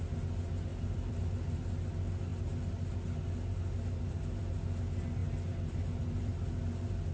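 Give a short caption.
Diesel engine of a Sumitomo hydraulic excavator running steadily at low revs, heard from the operator's cab, with a deep even hum.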